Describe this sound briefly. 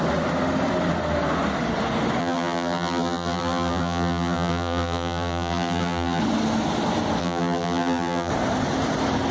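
Busy city street traffic: city buses, cars and motorcycles driving past with engines running and tyres on the road, a steady mass of traffic noise.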